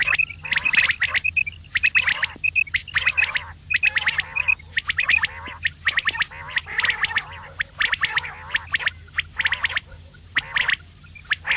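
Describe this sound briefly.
Female common quail calling over and over.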